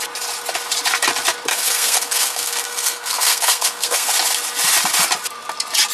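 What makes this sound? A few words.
plastic bag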